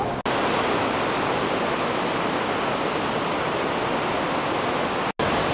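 Peguche waterfall's water pouring down in a steady, loud rush, broken by two momentary dropouts, one about half a second in and one near the end.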